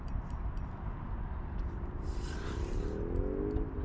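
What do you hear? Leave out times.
A spinning reel under heavy load from a hooked fish: scattered clicks of the front drag being adjusted and short bursts of reel and line noise as the line is wound and pulled, over a steady wind rumble on the microphone.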